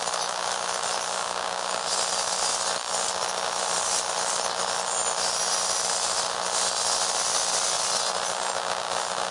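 Electric motors and gear trains of a Lego Technic log loader model whirring steadily as it drives forward, a high buzzing whine that swells a few times.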